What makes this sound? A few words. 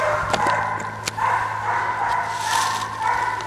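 dog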